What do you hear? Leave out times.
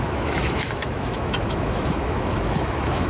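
Steady rain hiss on a tent's fabric.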